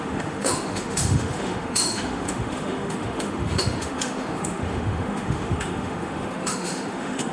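Fingers scraping and gathering rice on a metal plate while eating by hand, with a handful of short, sharp clinks and scrapes against the plate.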